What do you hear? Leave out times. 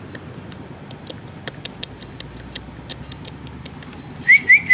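Short, high whistled notes.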